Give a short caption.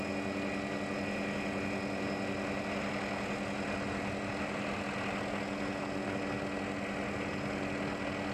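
Helicopter in flight, heard from on board: a loud, steady drone of engine and rotor that holds unchanged throughout.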